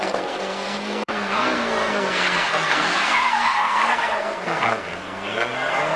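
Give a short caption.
Lancia Delta Group A rally car's turbocharged four-cylinder engine revving hard at full load, its pitch climbing and dropping again and again through gear changes and lifts, over tyre and road noise.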